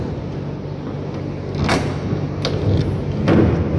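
Metal clicks and clanks of a padlock and door hasp being handled, the loudest about three and a half seconds in, over a steady low hum.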